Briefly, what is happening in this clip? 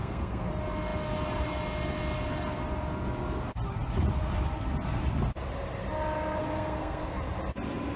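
Japanese electric trains sounding their horns in a string of short clips, each a steady held note of several tones over the rumble of the running train. The first is a Keihan 8000 series train passing through an underground station, and later ones are heard from inside a driver's cab.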